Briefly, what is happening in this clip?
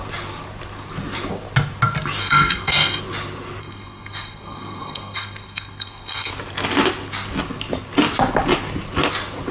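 Metal knife and fork clinking and scraping on a ceramic plate while food is cut and picked up, in many short, irregular clicks, a few louder than the rest.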